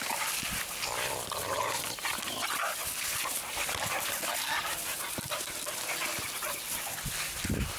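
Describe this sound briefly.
Two boxer dogs playing together over a soccer ball, with dog play noises and scattered sharp knocks and scuffs.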